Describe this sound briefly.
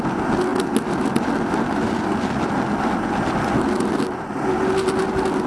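Steady rush of tyre and wind noise from a road bike riding along, picked up by a bike-mounted camera.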